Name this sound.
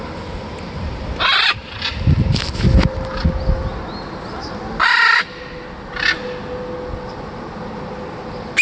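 macaw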